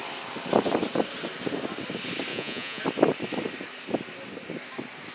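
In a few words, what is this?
model airplane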